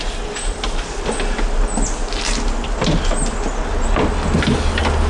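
A stainless-steel continuous inkjet printer cabinet being turned around on a plywood tray, making scattered knocks and scrapes.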